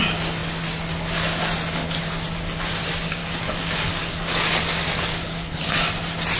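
Thin plastic bag crinkling and rustling as a lump of oat fufu is squeezed and pinched off by hand, with louder crackles twice, about halfway and near the end. A low steady hum runs underneath and stops shortly before the end.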